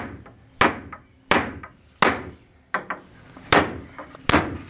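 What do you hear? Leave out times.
Hammer blows fixing a steel butt hinge to a wooden door frame.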